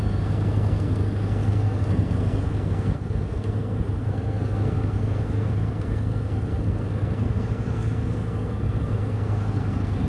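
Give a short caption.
Ski-Doo snowmobile engine running steadily at cruising speed on a snow trail, with an even hum that changes little in pitch.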